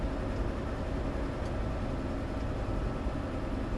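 Steady engine drone and tyre noise from a car-hauler semi truck cruising on the highway, heard from inside the cab.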